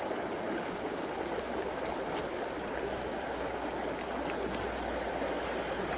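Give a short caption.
A shallow stream running steadily over rocks.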